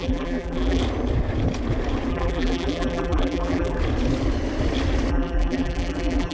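Specialized Turbo Levo SL e-mountain bike riding down dirt singletrack, heard from a chest-mounted camera. Wind rumbles on the microphone over tyre noise and frequent small clicks and rattles from the bike.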